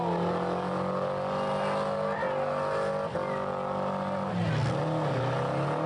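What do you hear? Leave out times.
Several four-cylinder demolition derby cars' engines revving loudly, their pitch rising and falling again and again as the drivers push and ram in the mud.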